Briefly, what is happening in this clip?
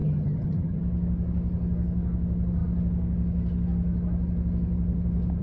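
Inside a city bus as it drives: a steady low drone from the engine and drivetrain, with a constant hum and road rumble.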